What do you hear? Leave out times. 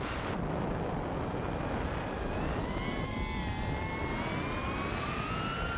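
5-inch FPV quadcopter's brushless motors and propellers whining, heard through the onboard camera.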